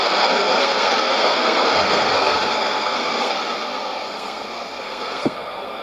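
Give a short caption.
Shortwave receiver hissing with static on an AM frequency before a broadcast starts.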